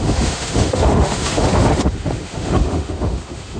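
Wind buffeting a phone's microphone in loud, gusty rumbles, heaviest in the first two seconds and then easing.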